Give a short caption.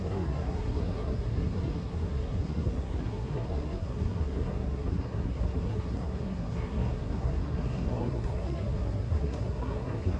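Escalator running steadily downward, an even low rumble of its moving steps and drive.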